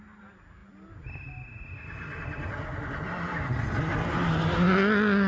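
Rally car approaching at speed on a loose gravel stage, its engine growing steadily louder until it is close by near the end, with the pitch wavering under throttle.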